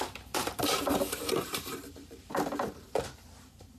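Packaging and small products being handled and moved about by hand: a quick run of knocks and rustles, then two more a second or so later.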